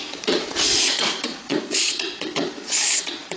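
A boy beatboxing into a handheld microphone: an uneven run of sharp mouth clicks and pops with hissing bursts between them.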